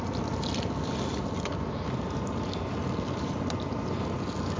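Water trickling and dripping from a wet gill net being hauled aboard a small boat, over a steady low hum, with two sharp clicks, one about one and a half seconds in and one near four seconds.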